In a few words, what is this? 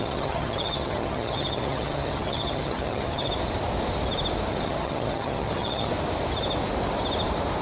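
insect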